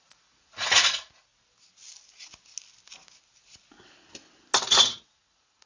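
Craft supplies being handled on a wooden worktable as a flat paintbrush is picked up: a short clatter about a second in, small clicks and rustles, then a louder clatter with a brief clink near the end.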